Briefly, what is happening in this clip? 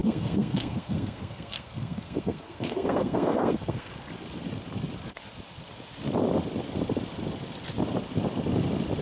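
Gusty wind on the microphone outdoors, with a car going by on the road.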